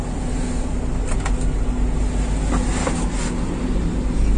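Steady low hum in the cabin of a 2004 Toyota Alphard with its 2.4-litre engine idling and the air-conditioning blowers running, with a few faint clicks between about one and three seconds in.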